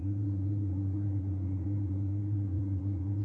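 A steady low hum with nothing else standing out above it.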